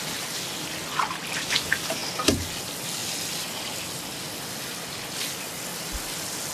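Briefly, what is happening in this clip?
Tap water running steadily from a faucet aerator into a steel bowl while gloved hands swish a fish around in the water, with a few sharp clicks along the way.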